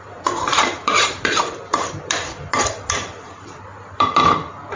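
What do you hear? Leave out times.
Steel spoon scraping and clinking against a bowl and a steel pressure-cooker pot as soaked sago pearls are scraped into hot water and stirred.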